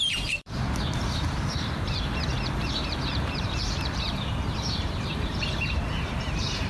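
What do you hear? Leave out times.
Wild birds chirping and calling in scattered short bursts, over a steady low background rumble.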